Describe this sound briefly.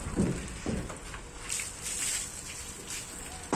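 Footsteps.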